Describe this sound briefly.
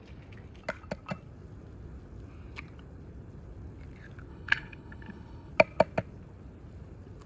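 Eggshells tapped and cracked.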